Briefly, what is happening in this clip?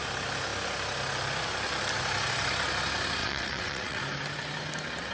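Ram 1500 EcoDiesel's 3.0-litre V6 turbodiesel running at idle from the exhaust.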